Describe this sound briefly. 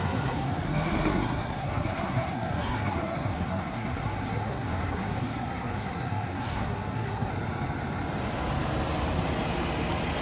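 Diesel engines of concrete mixer trucks running.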